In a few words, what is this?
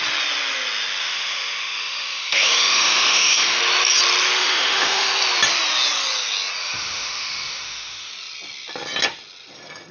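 grinder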